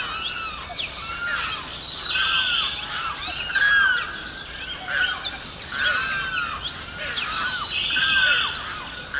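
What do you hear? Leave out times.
Mixed chorus of many wetland birds: dense overlapping chirps and trills.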